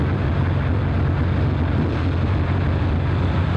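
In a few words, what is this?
car engine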